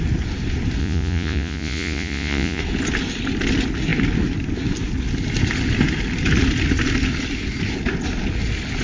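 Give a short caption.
Mountain bike riding fast down a dirt singletrack: a continuous rush of tyres rolling on dirt and air past the camera microphone, with frequent small knocks and rattles from the bike over bumps.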